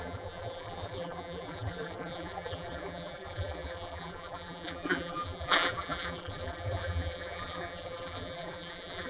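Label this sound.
engine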